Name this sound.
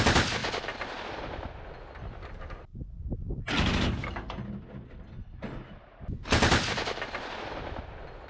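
autocannon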